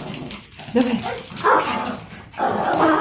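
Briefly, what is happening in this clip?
Small Pomeranian spitz dogs barking and yapping in excited play.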